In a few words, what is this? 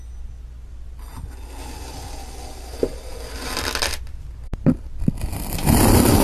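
kinetic sand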